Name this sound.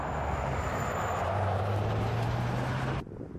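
engine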